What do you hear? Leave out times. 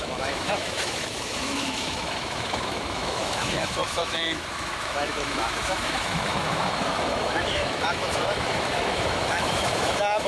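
Wind and road noise from a moving motorcycle, heard from the pillion seat: a steady low rumble of wind on the microphone and engine.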